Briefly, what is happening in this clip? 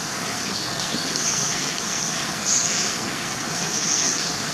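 Outdoor tree-canopy ambience: many short, high bird chirps over a steady hiss.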